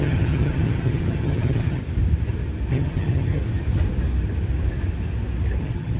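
Tank cars of a Union Pacific freight train rolling away along the track: a steady low rumble of wheels on rail with a few faint clicks.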